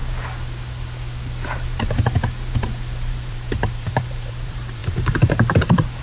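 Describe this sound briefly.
Computer keyboard keystrokes as a web address is typed, in short runs of clicks with pauses between them, over a low steady hum.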